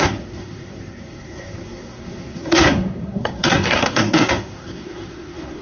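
Denon DRW-585 cassette deck's transport buttons and tape mechanism clicking and clunking as play, stop and wind are switched: one click at the start, another a little under 2.5 s in, then a run of clicks around 3.5 s in, with only a faint sound of the tape winding between them.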